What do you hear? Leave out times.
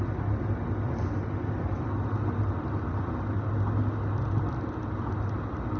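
Steady road noise inside a car cruising at highway speed: a low drone with a rush of tyre noise.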